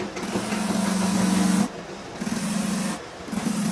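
A motor-driven machine running in short spells: a steady hum that stops and starts again twice, over a constant rasping hiss.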